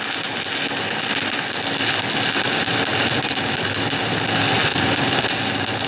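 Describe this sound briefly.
Shielded metal arc (stick) welding arc from a 1/8-inch 7018 electrode at 119 amps, DCEP, laying a cover pass on steel pipe: a steady crackling sizzle.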